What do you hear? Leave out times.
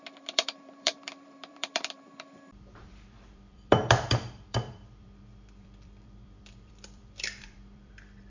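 Silicone spatula stirring flour and milk into a dough in a glass mixing bowl, with irregular clicks and taps against the glass.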